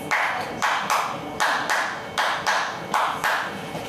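Hand claps beating out a repeating rhythm, about nine sharp claps with alternating longer and shorter gaps between them, to teach a clap-along pattern.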